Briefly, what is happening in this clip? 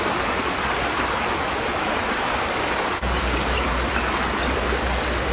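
Shallow creek riffle running steadily over stones.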